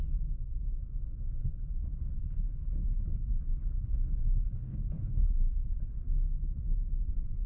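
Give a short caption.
Jeep Avenger 1.2 turbo petrol SUV on the move: a steady low rumble of tyres and engine, with scattered light knocks and rattles.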